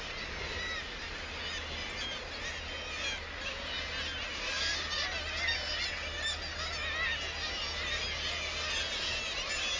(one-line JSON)
{"title": "Bempton, UK - Kittiwake soundscape ...", "date": "2016-07-22 05:43:00", "description": "Kittiwake soundscape ... RSPB Bempton Cliffs ... kittiwake calls and flight calls ... guillemot and gannet calls ... open lavalier mics on the end of a fishing landing net pole ... warm sunny morning ...", "latitude": "54.15", "longitude": "-0.17", "altitude": "57", "timezone": "Europe/London"}